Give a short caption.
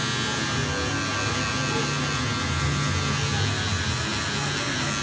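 Cordless electric hair clippers running steadily with a continuous buzz as the blade is worked through short hair at the side and back of the head.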